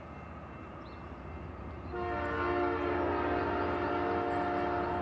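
Diesel freight locomotive's air horn sounding one long chord-like blast of about three seconds, starting about two seconds in, over the low rumble of the approaching train.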